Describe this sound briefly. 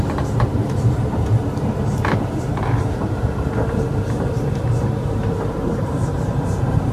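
A steady low mechanical hum.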